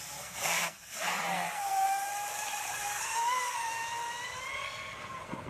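Battery-powered RC mono-hull speedboat running fast: a high electric motor whine that rises in pitch, drops out briefly about half a second in, then comes back and holds, with the hiss of water spray. The whine weakens near the end as the boat moves away.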